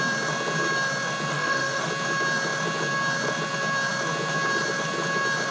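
Steady high whine of a small electric motor, with a hiss underneath.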